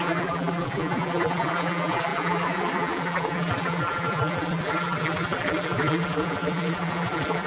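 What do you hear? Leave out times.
Ship's diesel generator engine running steadily in the engine room.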